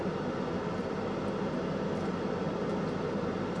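Steady hiss and hum inside a car's cabin, with no sudden sounds.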